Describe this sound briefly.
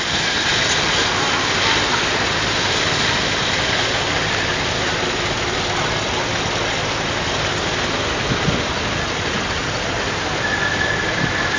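Steady hiss of the 1912 Stanley Steamer Mountain Wagon's steam plant and burner, with a few clicks.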